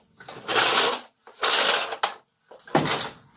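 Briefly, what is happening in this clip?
Scattered knocks and clattering in several bunches.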